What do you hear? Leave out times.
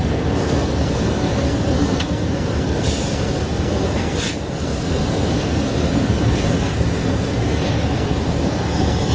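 Locomotive cab noise: a loud, steady mechanical rumble with hiss.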